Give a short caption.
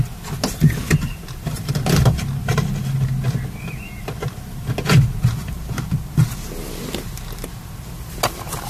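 Plastic car door trim panel being pressed onto the door and handled: a scattered string of clicks, taps and knocks.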